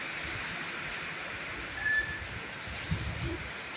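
Steady rain falling on a rooftop concrete terrace and its plants, an even hiss of water.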